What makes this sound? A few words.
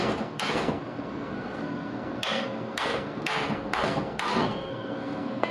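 hammer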